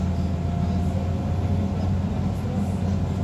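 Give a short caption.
A vehicle's engine drones steadily, heard from inside the cabin while driving.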